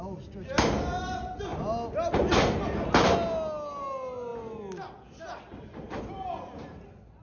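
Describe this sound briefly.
Wrestlers' bodies slamming onto a pro wrestling ring's canvas.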